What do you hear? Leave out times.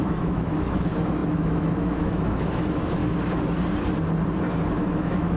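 Steady, loud machinery drone with an unchanging low hum, heard in a ship's enclosed vehicle deck.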